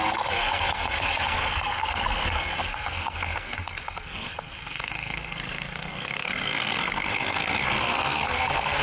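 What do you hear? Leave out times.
Motocross bike engine revving hard under racing load, the pitch rising and falling through the gears, heard from a helmet-mounted camera with wind noise.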